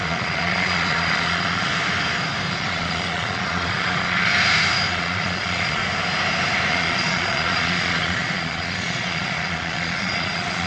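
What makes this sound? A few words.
motor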